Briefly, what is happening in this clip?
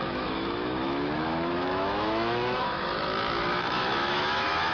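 Vintage Lambretta and Vespa scooters' small two-stroke engines revving and pulling away one after another as they pass close by. The engine pitch rises again and again as each new scooter accelerates.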